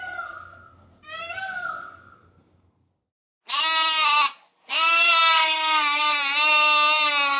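A peafowl gives short rising-and-falling calls, one ending as the sound begins and two more about a second and a half apart. After a pause a sheep bleats: one short bleat, then a longer wavering bleat of about three seconds.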